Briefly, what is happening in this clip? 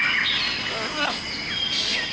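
Many birds chirping and calling: quick chirps and short falling whistles, over a steady high-pitched whine.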